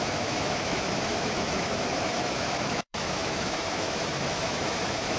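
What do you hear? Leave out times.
Wastewater rushing through open channels in a treatment plant hall: a loud, steady rush of water with a faint steady hum underneath.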